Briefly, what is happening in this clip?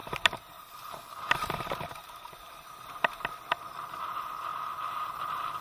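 Downhill mountain bike descending a dirt singletrack: steady rushing tyre noise with frequent sharp clacks and rattles as the bike runs over rough ground.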